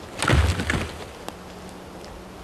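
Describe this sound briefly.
Dead pine log dropped onto a pile of logs.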